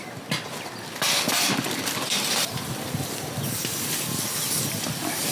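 Wood-ember fire pit being raked with a stick: two loud rushing noises a little over half a second in, then a steady hiss from the smoking coals.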